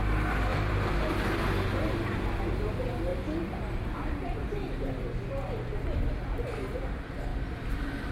Binhai 1st Rd., Gushan Dist. - walking on the Road
walking on the Road, Traffic Sound, Various shops voices
Sony PCM D50+ Soundman OKM II
Kaohsiung City, Taiwan, 21 May 2014, 18:37